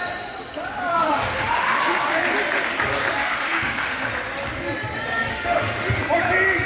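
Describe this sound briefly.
Basketball bouncing on a hardwood gym floor during play, with short sharp knocks and voices of players and spectators echoing in a large hall.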